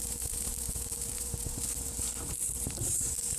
Sound effects > Objects / House appliances
FOODCook snap thunder pop spark burst squeak hiss vibration echo tapping
Melting cheese, with crackling and popping, echoing in the pan.
burst, echo, hiss, pop, snap, spark, squeak, tapping, thunder, vibration